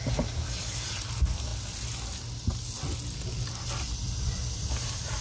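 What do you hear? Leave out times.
Hand squishing and kneading a thick, wet grey powder paste in a plastic tub: irregular squelching and crackling.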